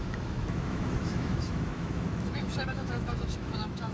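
Steady low rumble of tyre and engine noise inside a car cruising on a motorway.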